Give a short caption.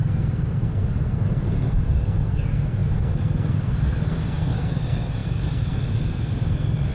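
A steady low outdoor rumble.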